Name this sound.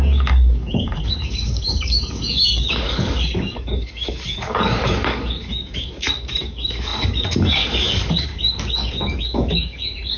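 birds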